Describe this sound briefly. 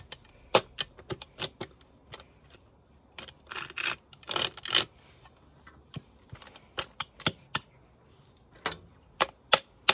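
Irregular metallic clicks and clinks of transmission gears and shafts being handled and seated in an open crankcase half of a Suzuki RM85 engine.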